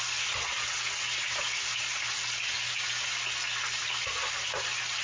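Beef strips sizzling in hot oil in a frying pan on high heat as they brown: a steady hiss with a few small pops.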